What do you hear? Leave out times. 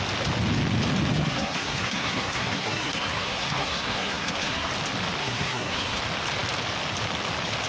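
Steady outdoor hiss with low rumbling gusts.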